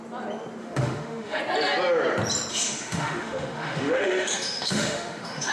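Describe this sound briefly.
Volleyball rally in a school gym.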